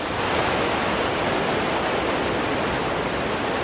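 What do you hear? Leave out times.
Ocean surf.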